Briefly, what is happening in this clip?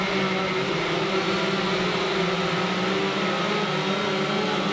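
Several gasoline two-stroke chainsaws running at once as carvers cut into logs, their overlapping engine pitches wavering up and down without a break.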